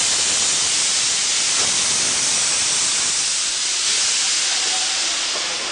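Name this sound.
steam locomotive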